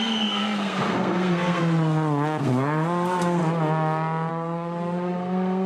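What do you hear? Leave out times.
Kia Picanto rally car driven flat out on a tarmac stage, its engine revving up through the gears and dropping on each shift and on braking, heard over several passes.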